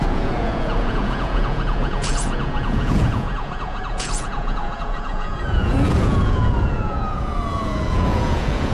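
Film action sound mix of city sirens, their pitch gliding downward in a couple of sweeps, over low rushing whooshes, with brief high hisses about two and four seconds in.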